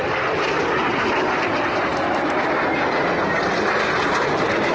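Loud jet noise of a Kawasaki T-4 twin-turbofan trainer flying past: a steady rush with a faint whine slowly falling in pitch.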